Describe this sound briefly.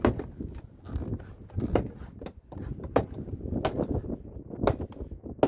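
Plastic retaining clips of a BMW F30 door card popping out of the door as the card is pulled off.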